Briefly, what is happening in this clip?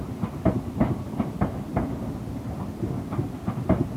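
Thameslink Class 700 electric multiple unit moving slowly past the platform end.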